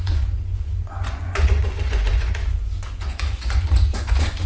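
Computer keyboard typing: a quick, irregular run of key clicks as a word is deleted and typed, over a steady low hum.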